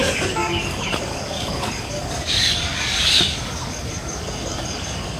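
Morning birdsong: several birds chirping and calling in a mix of short notes, with one louder, harsher burst about halfway through.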